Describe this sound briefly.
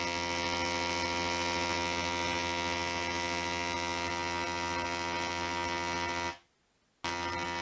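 Half-bridge solid-state Tesla coil firing long spark streamers, making a loud, steady buzz rich in overtones, pitched by the interrupter's pulse rate.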